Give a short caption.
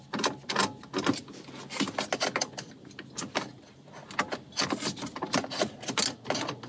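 Hand ratchet clicking in quick, irregular runs while loosening the 10 mm bolts that hold a car's factory radio in the dash, with light metallic taps.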